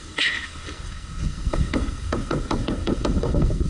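A fast, irregular run of light clicks and knocks, several a second, starting about one and a half seconds in and growing busier, over a low rumble.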